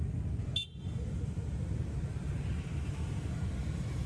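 Enduro dirt bike engines running and revving as riders pull away from the race start, a dense low rumble, with a faint rising whine in the second half. A brief sharp click about a second in.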